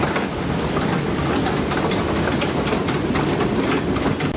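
Log flume ride in motion: a steady rush of noise with many rapid, irregular clacks and rattles from the log boat and its track.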